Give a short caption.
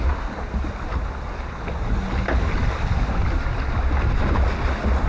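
Water-ride boat moving along its water channel: water rushing and splashing around the hull, with a low rumble and wind buffeting the boat-mounted microphone.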